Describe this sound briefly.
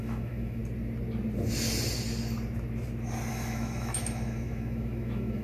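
Paper cards being spread and fanned across a tabletop, faint: soft slides and small ticks.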